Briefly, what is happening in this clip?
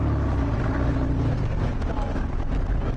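Air-cooled flat-six of a 993-generation Porsche 911 running at low road speed, loud and close.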